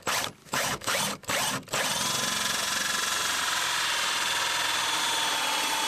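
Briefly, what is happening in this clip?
Milwaukee M18 cordless drill driving a 2-inch hole saw through the plastic wall of a poly stock tank. The trigger is pulsed in about eight short bursts to start the cut.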